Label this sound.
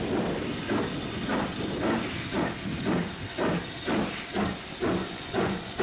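steam locomotive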